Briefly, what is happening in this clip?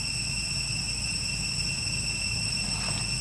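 Steady high-pitched insect chorus, a continuous ringing drone over a low background rumble.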